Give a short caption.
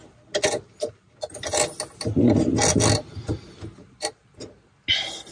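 Small metal parts clicking, tapping and scraping as a replacement pivot pin is fitted into a manual transmission's shifter body.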